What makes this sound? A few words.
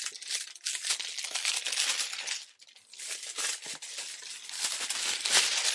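packaging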